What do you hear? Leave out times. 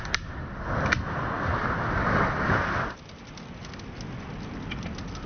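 Dry firewood snapping and a campfire crackling, with many sharp ticks and cracks.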